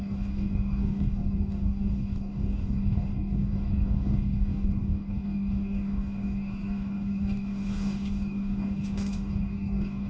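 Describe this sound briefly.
Newly powered-on PC with a Cooler Master MasterLiquid ML240L V2 RGB all-in-one liquid cooler: its fans and pump running with a steady hum over a low rumble, the sound of the loop on first start-up, when air in the coolant can make a water sound.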